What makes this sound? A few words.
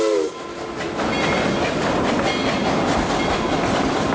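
steam train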